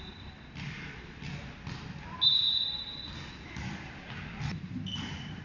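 Volleyballs being struck and bouncing in a large echoing sports hall, with a sharp smack about two and a half seconds in followed by a short, fading high ringing. Players' voices run underneath.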